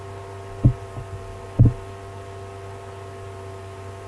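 Two dull, low thumps about a second apart, the second louder, over a steady electrical hum.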